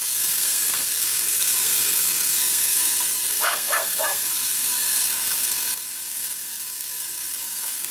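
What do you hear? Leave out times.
Beef steaks sizzling in rendered sheep tail fat in a covered cast-iron roasting pan, cooking on the pan's stored heat.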